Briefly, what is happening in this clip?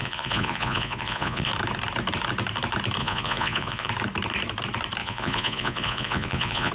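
Steady, fast typing on a 1998 Cherry G80-1800 keyboard fitted with lubed and filmed Cherry MX Black linear switches, plateless, with PBT keycaps.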